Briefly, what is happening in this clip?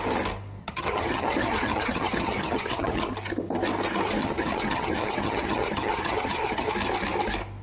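A utensil beating rapidly in a bowl, mixing sugar into milk.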